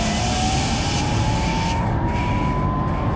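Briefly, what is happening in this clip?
Porsche Taycan electric drive whining under hard acceleration.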